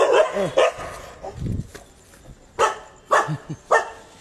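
An animal yelping in rising and falling cries, then giving three short, sharp barks a little over halfway through.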